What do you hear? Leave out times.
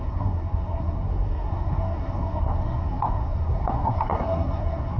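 Wooden pegs knocking into the holes of a peg board as a climber moves up it: irregular sharp wooden knocks, often in quick clusters, over a steady low rumble.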